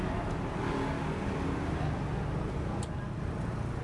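Road traffic: a motor vehicle's engine running steadily nearby, with a short sharp click about three seconds in.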